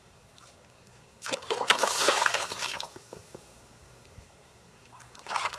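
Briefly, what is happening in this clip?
A hooked bass thrashing and splashing at the water's surface as it is drawn in to the bank and grabbed by hand. The splashing comes in several separate bursts.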